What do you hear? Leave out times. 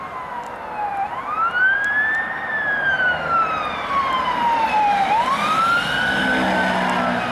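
Police car siren on the wail setting.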